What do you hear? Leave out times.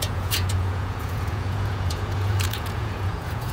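A rabbit scratching and digging in loose soil: a few short sharp clicks and scrapes over a steady low background rumble.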